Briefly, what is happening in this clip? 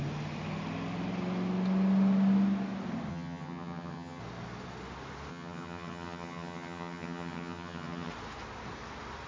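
City street traffic: a car accelerates past.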